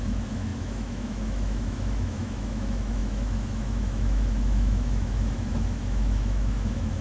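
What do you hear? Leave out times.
Steady low machine hum and rumble, the kind made by a large aquarium's water pumps and circulation. The deep rumble swells and eases slightly, while the hum stays constant.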